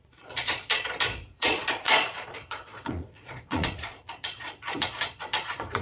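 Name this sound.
shutter spring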